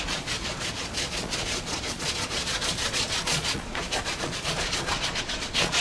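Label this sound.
scraping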